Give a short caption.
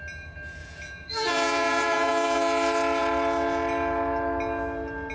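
Diesel locomotive (CN 5469) sounding its multi-note air horn for a grade crossing: three blasts, the last one long, each several notes at once, over the low rumble of the locomotive's engine as it approaches and passes. Before the horn starts, a crossing bell ticks faintly and evenly.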